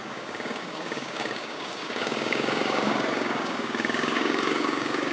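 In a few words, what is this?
engine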